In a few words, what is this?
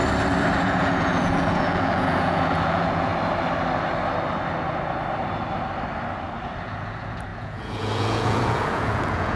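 truck engine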